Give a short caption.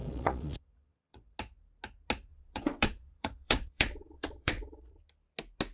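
Sharp metallic clicks and taps of pliers and rusty steel parts as a 1942 STEN Mk2 submachine gun is worked on in a vise, coming in quick clusters. A low steady hum runs underneath in stretches.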